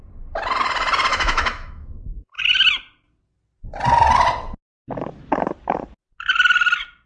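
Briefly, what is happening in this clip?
Coati calling.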